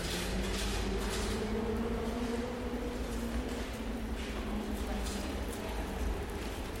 Poznań, express tram line, kurpińskiego stop - waiting for my ride
waiting for a tram, old and modern carriages arrive, squeals of young pigeons
Poznań, Poland, 18 July, ~10:00